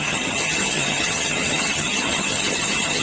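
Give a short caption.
Metal lathe cutting a large bronze-coloured bushing with a carbide insert: the steady whine of the machine under the hiss of the cut, with chips coming off.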